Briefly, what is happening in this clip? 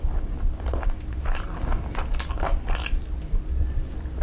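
Close-miked eating sounds: a person chewing mouthfuls of jeera rice and butter chicken eaten by hand, with frequent sharp mouth clicks, over a steady low hum.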